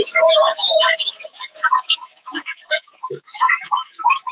Vocaroo 21 Dec 2022 19 46 31 CST 1iohMmVrw0mW
Just me peeing.